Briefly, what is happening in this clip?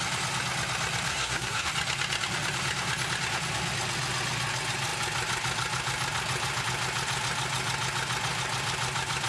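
Diesel engine of a Fortschritt T174/2 wheeled excavator running steadily as the machine drives off, with an even, rapid beat of firing pulses and no change in revs.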